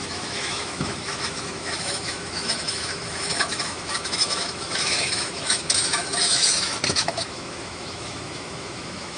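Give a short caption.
Hacksaw cutting PVC pipe.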